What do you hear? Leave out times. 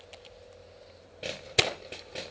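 Paintball marker firing.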